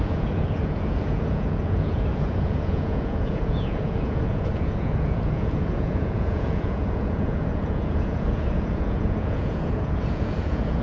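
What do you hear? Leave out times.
Low, steady drone of a passing heavy-lift cargo ship's machinery: a dull, even rumble with a faint steady hum in it. A few faint, short, high chirps sound over it now and then.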